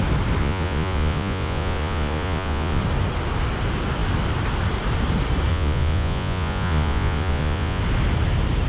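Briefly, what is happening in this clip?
Steady rush of ocean surf breaking along a sandy beach, with wind buffeting the microphone in a low rumble.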